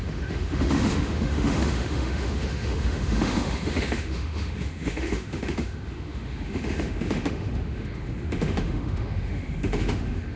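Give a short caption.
Freight train passing at close range.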